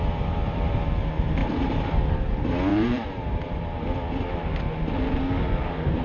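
Dirt bike engine running under throttle on a trail, its note rising and falling with the throttle, with one sharp rev climbing and dropping back about two and a half seconds in.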